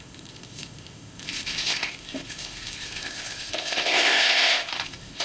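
Nylon fishing line and beads handled close to the microphone: light crinkling rustles, then a louder rustling rush lasting about a second, about four seconds in, as the threaded line is pulled through the beads.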